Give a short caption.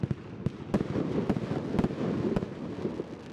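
Geisha 'Event Thunder and Roses' 120-shot fireworks compound cake firing: a rapid, uneven string of launches and bursting aerial shots, some in quick clusters, over a continuous noisy wash.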